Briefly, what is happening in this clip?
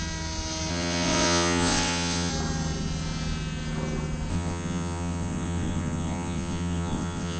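3D-printed radio-controlled model airplane flying past overhead.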